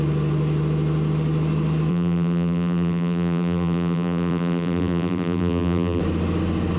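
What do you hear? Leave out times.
Semi-truck diesel engine pulling a loaded flatbed trailer, accelerating through the gears.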